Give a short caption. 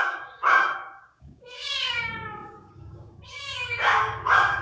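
A young tabby kitten meowing over and over, about ten short cries in quick groups, several of them sliding down in pitch.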